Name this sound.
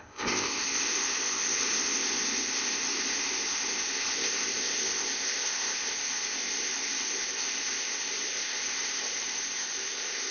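drilling machine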